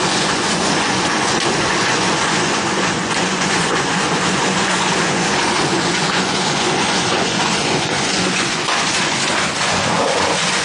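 Blizzard wind blowing steadily, with wind-driven snow hissing against the microphone and scattered small clicks. There is a sharp knock about eight and a half seconds in.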